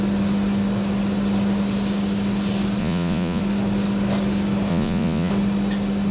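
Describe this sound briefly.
Kitchen clatter of pots and utensils, with a few sharp knocks.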